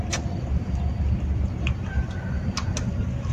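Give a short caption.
A person eating: chewing a mouthful of grilled rat meat and rice.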